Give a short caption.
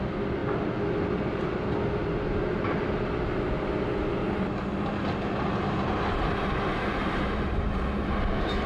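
John Deere 160G excavator running steadily with its hydraulics working, with scattered knocks and cracks as its bucket and thumb tear apart a wooden building's roof and lift a sheet of metal roofing.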